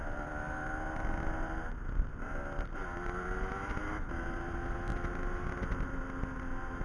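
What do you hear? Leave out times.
A 1992 Aprilia Classic 50 Custom moped's 50 cc two-stroke engine running on the move, its note falling and rising several times as the throttle is eased and opened.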